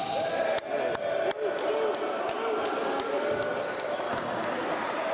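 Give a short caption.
A basketball game in a large sports hall: a ball being dribbled and bouncing on the wooden court, with players calling out.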